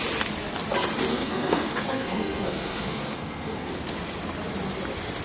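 Aerosol spray-paint can hissing as paint is sprayed onto a wall, with a few short clicks; the spray stops abruptly about halfway through.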